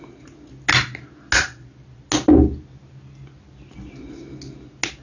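Steel linear bearing being pushed into a 3D-printed plastic carriage by hand: a few separate sharp clicks as the metal and plastic snap and knock together, with a quick double click near the middle.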